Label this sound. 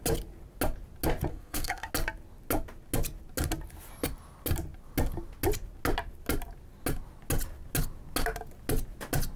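adze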